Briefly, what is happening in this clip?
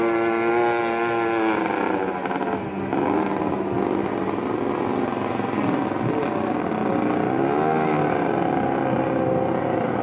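Racing powerboat engines running hard.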